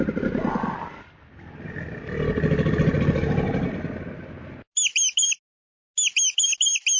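A crocodile's deep rumbling growl, given twice, the second longer. About five seconds in it gives way to a rat's high squeaks in quick runs of several chirps.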